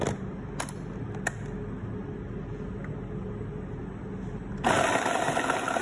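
A few light clicks, then about five seconds in a Ninja blender's motor starts and runs at full speed, its blades chopping Ritz crackers, fried chicken and biscuit into crumbs.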